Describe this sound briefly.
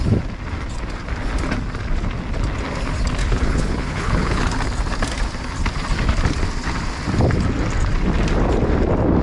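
Enduro motorcycle being ridden, its engine running under changing throttle and mixed with wind buffeting the microphone.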